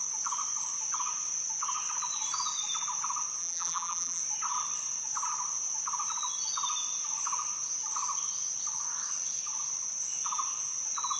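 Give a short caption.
Crickets and other insects chirping.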